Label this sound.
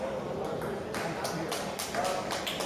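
table tennis ball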